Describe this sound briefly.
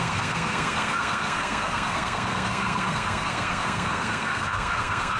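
Model GWR steam locomotives and coaches running around a layout: a steady motor hum with a fast clatter of wheels on the track, swelling louder several times as trains pass close by.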